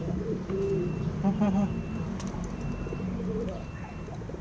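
Domestic pigeons cooing, low and repeated, with a brief louder, higher-pitched call about one and a half seconds in.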